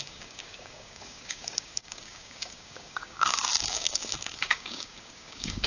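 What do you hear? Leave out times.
People chewing and biting into breaded chicken nuggets, with soft crunches and scattered small clicks and knocks.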